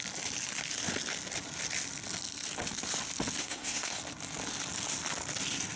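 Clear plastic shrink-wrap being peeled off a Blu-ray case and crumpled by hand, crinkling and crackling continuously with many sharp snaps.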